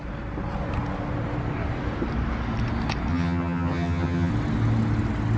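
2013 Audi S4's supercharged V6 idling with a steady low hum. Near the end a car door shuts with a single sharp thud.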